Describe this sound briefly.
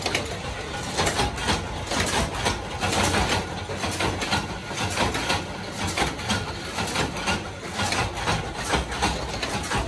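Screw-shell making machinery running, with dense, irregular clicking and clattering of metal parts over a steady machine hum.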